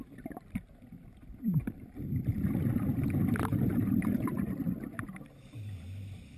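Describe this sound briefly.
Scuba diver's open-circuit breathing heard underwater.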